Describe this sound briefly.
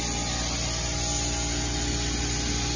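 Compressed-air paint spray gun hissing steadily as paint is sprayed, over a steady hum.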